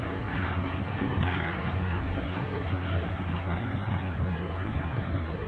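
A road vehicle driving along, heard from on board: a steady low rumble of engine and road noise.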